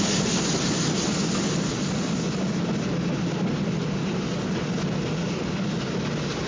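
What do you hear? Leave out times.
Steam train running along the track with a steady rumble and rail noise.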